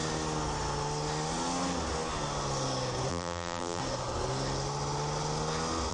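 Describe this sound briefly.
Snowmobile engine running under varying throttle, its pitch dipping and climbing several times as the throttle is eased and opened again.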